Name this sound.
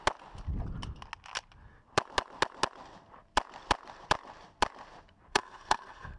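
pistol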